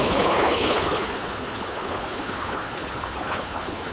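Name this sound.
water slide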